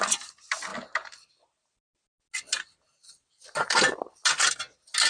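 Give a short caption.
Shovel blade chopping and scraping into soil and roots, cutting a chunk from a bleeding heart's root clump.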